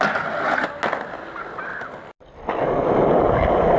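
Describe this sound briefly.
Skateboard wheels rolling over concrete, a steady rumble broken by many sharp clacks of the board hitting the ground.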